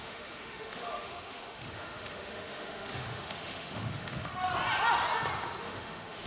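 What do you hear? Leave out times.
Badminton rallies in a sports hall: rackets striking shuttlecocks in sharp cracks and court shoes squeaking on the wooden floor, with players' voices in the background.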